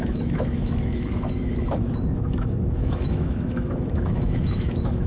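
Wind buffeting the microphone and water lapping against an aluminium fishing boat's hull, with a faint steady hum and a few light scattered clicks.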